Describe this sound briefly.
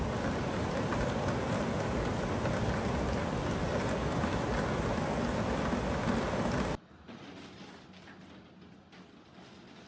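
Heavy rain pouring down in a loud, dense hiss.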